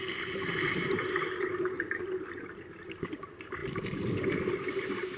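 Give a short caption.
A scuba diver's regulator heard underwater.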